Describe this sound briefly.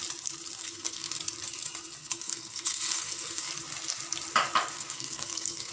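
Hot oil sizzling and crackling steadily around chicken shami kebabs shallow-frying on a flat iron tawa.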